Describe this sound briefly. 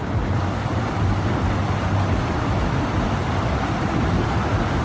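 Small waterfall cascades spilling into a rock pool: a steady rush of running water.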